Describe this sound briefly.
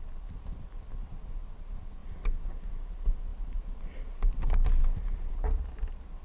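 Footsteps in snow and the rustle and knock of nylon camping gear being handled as sleeping gear is laid out in a tent.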